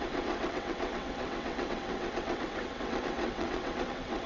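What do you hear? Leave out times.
Artillery Sidewinder X2 3D printer printing honeycomb infill: its stepper motors hum in several tones that flutter quickly as the print head changes direction rapidly along the X and Y axes, with the cooling fans running underneath.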